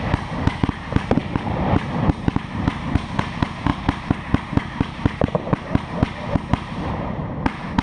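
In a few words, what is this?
fireworks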